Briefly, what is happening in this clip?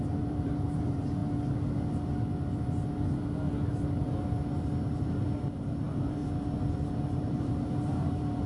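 Boeing 787-9 Dreamliner's Rolls-Royce Trent 1000 turbofans at climb power just after takeoff, heard inside the passenger cabin: a steady, loud rush with a strong steady hum and a fainter higher tone running through it.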